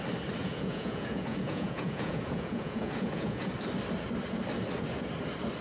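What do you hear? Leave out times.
South Western Railway Class 450 Desiro electric train running past at close range. Its wheels click sharply and irregularly over the rail joints and pointwork above a steady rolling rumble, with a faint high whine running underneath.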